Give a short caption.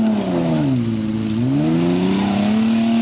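Off-road 4x4's engine revving hard, its pitch swooping up and down again and again as the throttle is worked while the wheels spin in sand.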